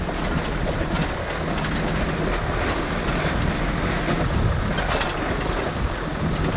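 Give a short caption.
Safari vehicle driving across the crater floor.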